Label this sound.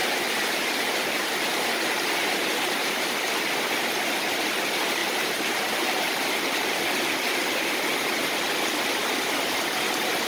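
rain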